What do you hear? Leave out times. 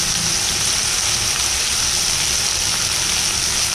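Vegetables and soya chunks frying in oil in a kadai, a steady sizzle. The masala has cooked down until the oil separates.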